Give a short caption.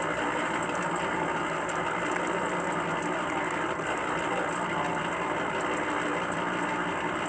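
Harbor Freight cement mixer running steadily, its gear drive turning an expanded-metal trommel screen drum, with a continuous rattling clatter. Compost is tumbling in the drum and sifting through the screen.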